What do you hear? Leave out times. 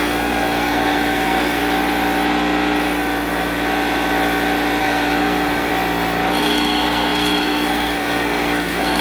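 A 6-inch bench grinder runs steadily with a constant whine while a rusty threaded leg from a wheel balancer is held against its wire wheel, making an ongoing scraping hiss as the rust is scrubbed off.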